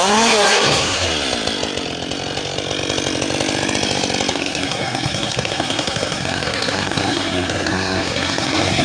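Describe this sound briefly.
Husqvarna 560 XP two-stroke chainsaw.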